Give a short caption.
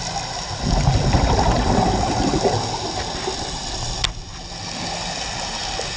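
Scuba regulator breathing heard underwater.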